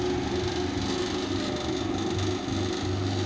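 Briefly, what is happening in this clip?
Stainless-steel oil spinner, a centrifugal oil drainer for fried food driven by a washing-machine motor, running with a steady hum.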